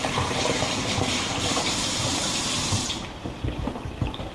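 Kitchen tap running into a sink while hands are washed, shut off about three seconds in; a few light knocks follow.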